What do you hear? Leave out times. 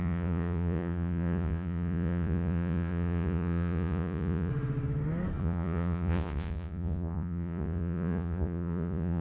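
Snowmobile engine revving up and down over and over as the throttle is worked through deep powder snow.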